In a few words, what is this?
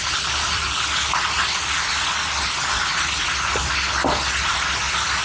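chant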